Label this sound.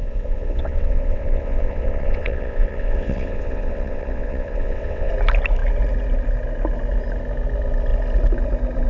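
boat engine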